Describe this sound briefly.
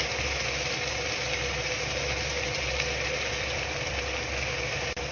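A pot of chicken masala cooking on a gas stove, with a steady low hum.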